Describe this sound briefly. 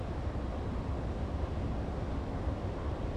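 Long metro escalator running, a steady low rumble that does not change.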